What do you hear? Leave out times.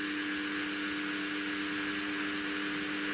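Electric rotary tool spinning a thin drill-bit shaft at about 27,500 rpm: a steady motor hum and whine made of several constant tones over a hiss. It starts abruptly and holds steady.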